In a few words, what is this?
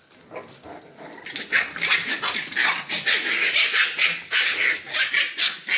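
puppy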